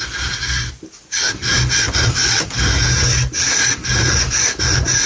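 An axe blade rubbed back and forth on a Parkside 2-in-1 sharpening stone, a gritty rasp in short strokes about two to three a second, with a brief pause about half a second in.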